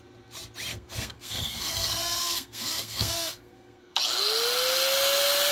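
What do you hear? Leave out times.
Cordless drill run in short bursts, boring into a steel bar.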